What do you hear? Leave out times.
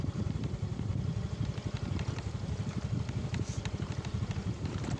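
Motorcycle engine running at low speed while riding over a rough dirt and gravel track, with a steady pulsing rumble and a few sharp knocks from bumps.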